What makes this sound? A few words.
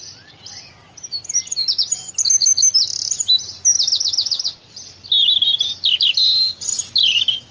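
songbird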